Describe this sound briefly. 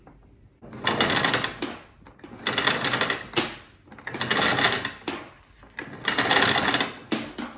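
Philips canister vacuum cleaner's power cord pulled out of its reel in about six rattling pulls.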